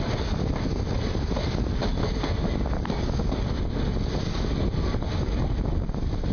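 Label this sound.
train horn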